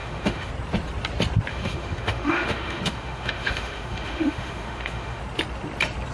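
Metal tines of a hand garden tool scraping and knocking through clumpy, manure-like compost, breaking up the lumps: irregular soft scrapes and clicks, roughly one or two a second.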